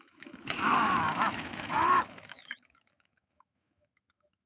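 A rush of wingbeats as a large flock of domestic pigeons takes off from the ground at once, lasting about a second and a half, with a wavering call over it.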